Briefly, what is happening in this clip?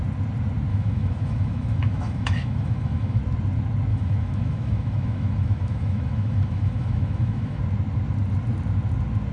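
Steady low machine hum, with a few short, sharp clinks scattered through it.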